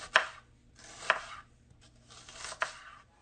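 Chef's knife slicing an onion thinly on a wooden cutting board: three sharp knocks of the blade on the board, about a second apart, each led in by a brief rasp as the blade goes through the onion.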